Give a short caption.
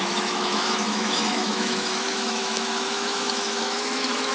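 Aquarium water bubbling and splashing steadily from air bubbles rising through the tank.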